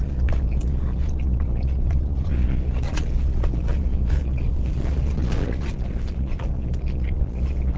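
Eating sounds: a plastic fork scraping and clicking in a takeout container, with chewing and biting, over a steady low hum inside a car's cabin.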